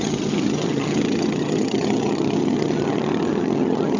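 Several racing ride-on lawn mowers' small engines running together at speed, a loud, steady mix of engine noise.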